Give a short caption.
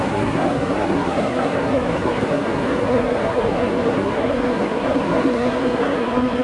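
Diesel train engines idling steadily at a station, a constant hum made of several held tones over a rumble.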